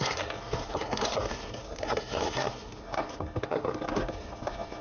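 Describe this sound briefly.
Crinkling and rustling of a foil trading-card pack being handled and torn open, with the scraping and shuffling of cardboard cards. These come in irregular handling noises with short quiet gaps.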